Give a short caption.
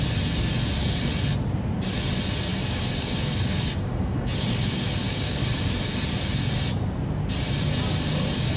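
TIG (gas tungsten arc) welding arc on a 316 stainless steel tube.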